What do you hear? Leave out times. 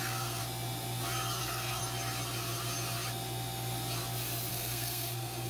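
An electric bench grinder's motor runs steadily while a metal part is pressed against its wire wheel, scraping and brushing rust off.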